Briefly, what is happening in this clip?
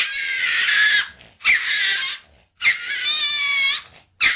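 A dog yelping and whining.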